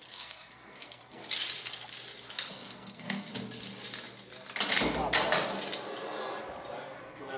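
Keys rattling in the lock of a heavy security door as it is unlocked and pulled open, with clicks and clinks of metal. There is a heavy thud about four and a half seconds in.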